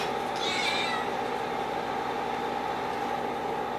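A couple of sharp noises right at the start, then a domestic tabby cat gives one short meow about half a second in, over a steady background hum.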